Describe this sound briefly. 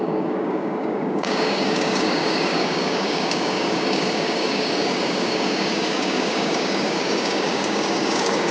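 Cabin noise inside a Boeing 737-700 on final approach: a steady rush of airflow and CFM56-7 engine noise, with a faint steady high whine.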